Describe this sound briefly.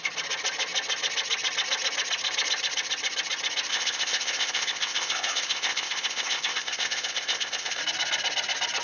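Handsaw cutting across a solid timber beam (about 22.5 × 7.5 cm) in quick, even back-and-forth strokes.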